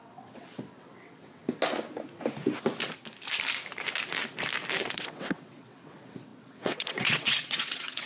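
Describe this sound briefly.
Toy blocks clattering and knocking together in a box as a baby rummages through them.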